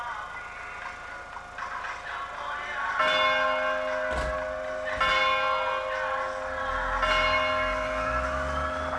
fish truck at 1:00, Draguc Istria
the fish truck comes to Draguc, a small Istrian hilltown